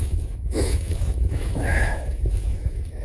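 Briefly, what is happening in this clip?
Footsteps and rustling of brush as a person walks down a forest trail through undergrowth, over a steady low rumble on the microphone.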